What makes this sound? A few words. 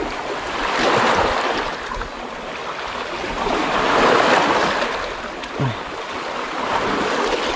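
ocean waves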